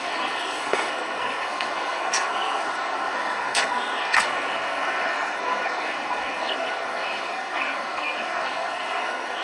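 Outdoor ambience: a steady background hiss with scattered faint short chirps, and one sharp click about four and a half seconds in.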